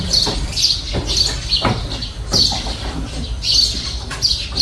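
Small birds chirping repeatedly in quick short calls, with a few soft footfalls on wooden stairs.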